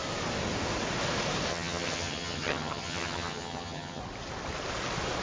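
Mediterranean waves breaking and washing up the sand at the water's edge: a continuous, loud rush of surf that swells and eases slightly as each wave comes in.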